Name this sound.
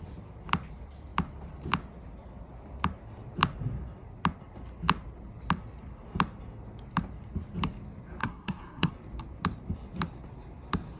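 razor blade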